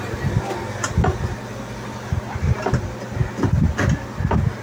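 Scattered sharp clicks and light knocks as the small tactile push buttons on a home theatre's front display circuit board are pressed and the board is handled, over a faint steady low hum.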